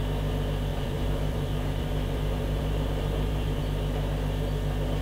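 Steady low electrical hum and faint hiss of room tone, unchanging, with no distinct sounds.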